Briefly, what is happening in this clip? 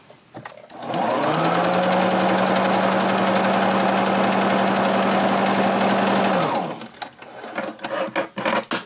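Electric sewing machine stitching a seam.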